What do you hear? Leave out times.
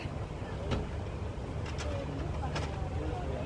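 Steady low rumble of an idling vehicle engine.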